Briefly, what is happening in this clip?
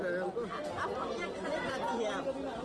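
Several people talking at once in a murmur of chatter.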